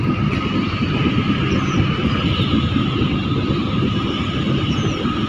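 Container ship under way, its engine running as a steady low rumble with a thin steady hum above it.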